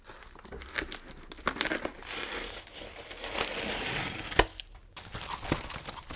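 Packing tape being sliced and torn off a cardboard shipping box with a utility knife, the tape and cardboard tearing and crinkling. A sharp crack about halfway through and another near the end.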